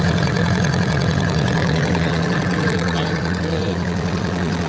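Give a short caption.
1955 Ford 850 tractor's four-cylinder gas engine idling steadily.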